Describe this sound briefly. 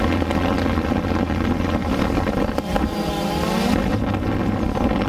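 DJI Phantom 2 quadcopter's rotors buzzing steadily, picked up by the onboard camera, with wind noise on the microphone.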